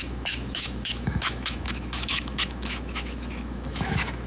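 A plastic fork stirring grits on a plate, in quick scraping strokes about three a second that grow fainter toward the end.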